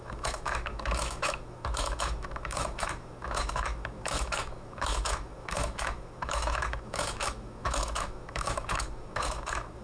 Sound effects > Objects / House appliances
A Rock Em' Sock Em' Robot punching.